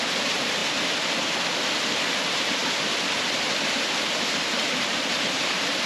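Small waterfall pouring down a rock face into a pool: a steady rush of falling water.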